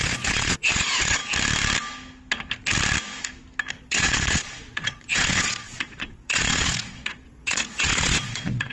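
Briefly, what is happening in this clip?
Impact wrench running in the flywheel bolts of a BMW E36.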